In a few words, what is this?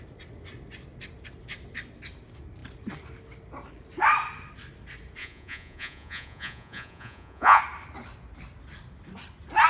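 dog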